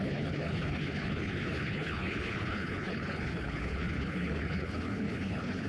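Steady outdoor background noise: a low rumble under an even hiss, with no distinct calls or events.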